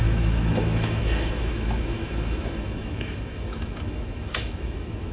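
Ignition key turning in a motorcycle's key switch, with the keys on the ring jangling: a sharp click right at the start and another about four and a half seconds in. A faint high whine runs for about two seconds after the first click.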